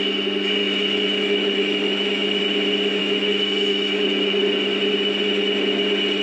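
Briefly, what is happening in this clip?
Warco WM180 mini lathe running at 650 RPM, taking a 0.5 mm deep turning cut as the carriage travels along the bar. A steady motor and gear whine carries a high steady tone above it, with no change through the cut.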